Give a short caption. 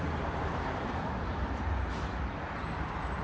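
Street traffic.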